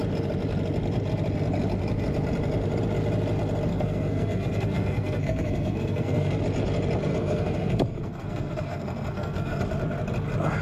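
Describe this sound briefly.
12 hp outboard motor on an inflatable boat running steadily under way at a constant throttle.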